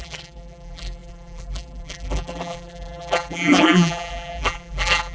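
Small antiques clicking and clattering as hands rummage through a wooden chest, with a louder clatter about three and a half seconds in as a small case is lifted out. A faint low hum runs underneath.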